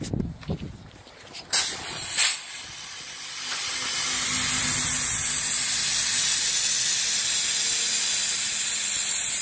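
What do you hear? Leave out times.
A 5000 W industrial fog machine starting up.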